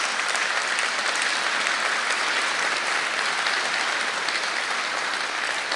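A large audience applauding steadily, a dense patter of many hands clapping that eases off slightly near the end.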